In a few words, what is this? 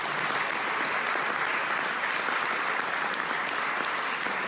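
applause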